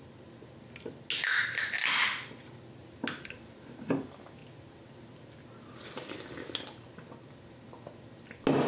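An aluminium can of Mountain Dew being opened: the tab clicks twice, about a second in, and the carbonation hisses out. A few light knocks of the can follow, then a louder thump near the end.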